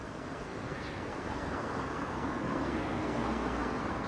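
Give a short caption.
Road traffic.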